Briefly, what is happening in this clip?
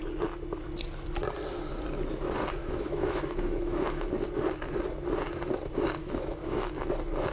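Close-up crunching and chewing of mouthfuls of fluffy, powdery ice, full of small crackles and bites, over a steady low hum.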